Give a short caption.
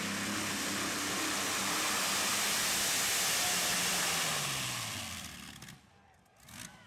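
A competition tractor-pulling tractor running flat out as it drags the weight sled down the track: a loud, steady engine note over heavy noise.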